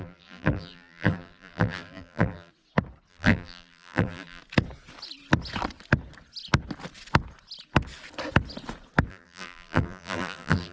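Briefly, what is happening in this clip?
Steady hammering.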